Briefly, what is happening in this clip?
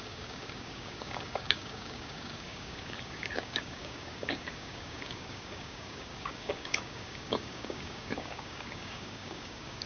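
Close-miked chewing of soft mochi ice cream.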